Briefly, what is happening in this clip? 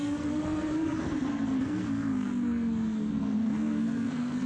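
GT3 race cars lapping the circuit, several engines heard at once, each rising and falling in pitch as it accelerates, shifts and brakes past the trackside.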